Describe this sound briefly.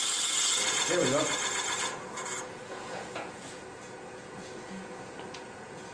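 Wood lathe running with a steady hum.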